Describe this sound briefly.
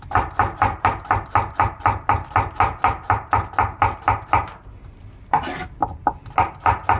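Kitchen knife slicing a cucumber into thin rounds on a cutting board.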